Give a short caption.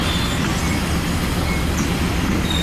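GE U20C-MP diesel-electric locomotive approaching, its diesel engine running with a steady low rumble.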